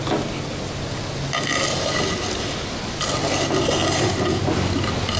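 A hand stirring granulated sugar through whole cherries in a glazed ceramic rumtopf, a rustling crunch of sugar and fruit. It comes in two stretches, starting about a second in.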